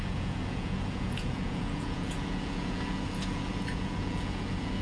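Steady low hum, with about half a dozen faint, sharp clicks scattered through it from eating by hand out of a plastic food container.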